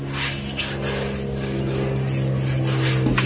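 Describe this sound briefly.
Palms rubbing and pressing EVA foam decking sheets down onto a boat deck so the adhesive backing sticks.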